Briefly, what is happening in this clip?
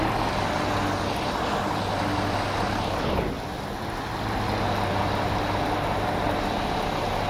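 Class 172 Turbostar diesel multiple unit with its diesel engine running steadily.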